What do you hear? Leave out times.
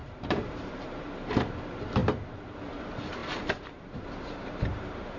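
Sheet-metal furnace access panel being handled and fitted back onto the cabinet.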